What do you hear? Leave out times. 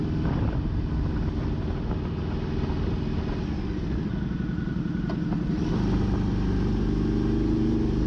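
Motorcycle engine running under way at road speed, its pitch shifting several times as speed and throttle change, over steady wind and road noise.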